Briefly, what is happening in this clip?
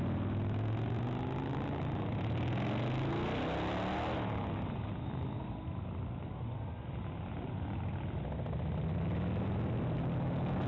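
Parade of cruiser and touring motorcycles riding past one after another, engines loud and accelerating, with the pitch rising several times as each bike pulls away.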